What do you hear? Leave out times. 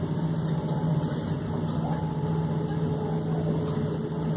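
A steady low hum with even background hiss and no distinct events.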